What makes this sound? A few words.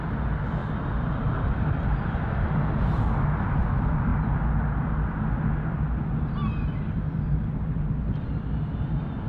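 street traffic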